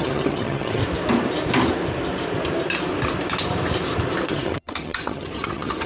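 Metal spoon stirring and scraping a thick mayonnaise-and-chilli-flake sauce in a ceramic bowl, with repeated clinks of the spoon against the bowl that grow quicker after about three seconds. The sound drops out for an instant a little before five seconds.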